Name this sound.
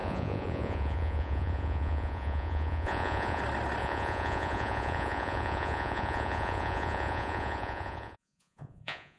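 truck engine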